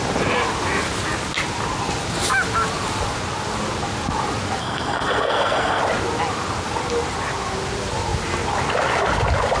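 Distant wild animal calls, with two louder bouts about five and nine seconds in.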